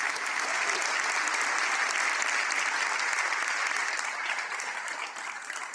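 Audience applauding, with one pair of hands clapping close by; the applause fades gradually toward the end.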